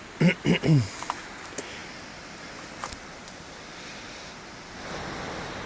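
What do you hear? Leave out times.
A quick breath and three short falling vocal sounds from a hiker picking his way down.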